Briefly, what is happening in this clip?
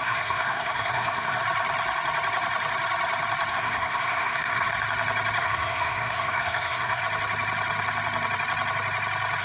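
Euler's disk, a metal disk spinning down on its edge on a mirror base, giving a steady whirring ring made of many bright tones at once, with a low hum underneath that comes and goes.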